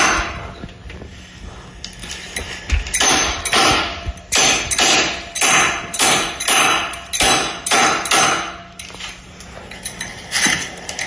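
Steel adjustable wrench striking the glass screen of a Samsung Galaxy S7 edge smartphone, a run of about a dozen sharp knocks, two or three a second, with single knocks near the start and near the end. Each blow lands on a screen that is already cracked.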